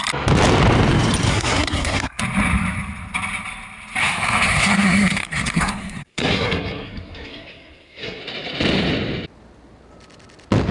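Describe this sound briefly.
Explosive demolition charges going off in several separate takes: sharp blast reports and the noise of concrete structures coming down in dust, each take cut off abruptly.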